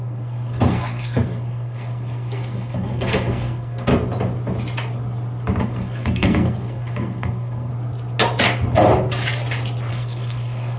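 Hands handling a peeled hard-boiled egg and its broken shell by a tap: short, irregular crackles and wet rubbing sounds, loudest about eight and a half seconds in, over a steady low hum.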